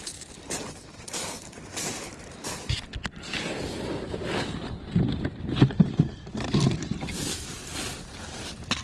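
Pebbles and broken shells of a shingle beach crunching irregularly underfoot and under the knees as someone moves and shifts about, mixed with gear being handled, with a few heavier thuds in the middle.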